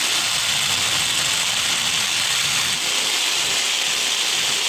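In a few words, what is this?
jigsaw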